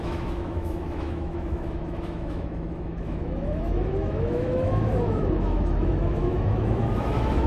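Scania K230UB bus's diesel engine and drivetrain heard from inside the passenger cabin, running steadily under way. About three and a half seconds in it grows louder, with a whine that rises and falls in pitch.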